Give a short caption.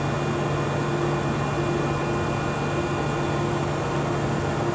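GE H80 turboprop engine of a DHC-3 Turbine Otter floatplane running at low power while taxiing on the water, heard from inside the cockpit as a steady low hum under a hiss.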